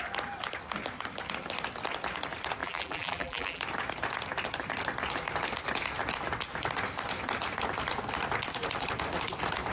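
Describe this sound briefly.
Audience applauding: many hands clapping in a dense, unbroken patter.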